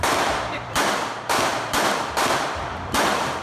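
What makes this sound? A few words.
pistol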